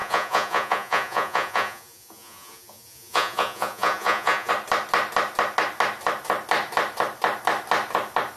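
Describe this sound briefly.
Kitchen knife slicing red onions on a wooden cutting board.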